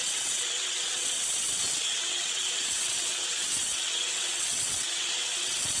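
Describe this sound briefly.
Angle grinder running steadily, its disc grinding on rusty steel with a harsh hiss.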